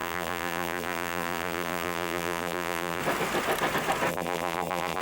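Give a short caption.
Sierra Railway No. 28, a Baldwin 2-8-0 steam locomotive, hauling a freight train: a rapid, steady exhaust chuffing that grows louder as the locomotive approaches.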